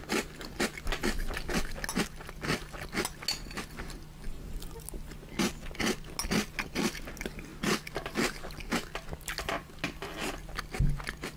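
Close-miked chewing of crunchy corn puff cereal in milk, about three crunches a second, with a short pause midway. A single dull knock comes about ten and a half seconds in.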